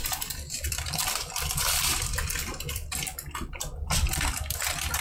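Plastic packaging and the strip of small plastic bags of diamond-painting drills crinkling and crackling as they are handled, an irregular run of light clicks and rustles.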